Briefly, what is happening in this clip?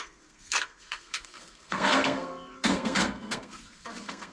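Irregular knocks, clunks and clatter of camping gear being handled and set out on a vehicle's tailgate table.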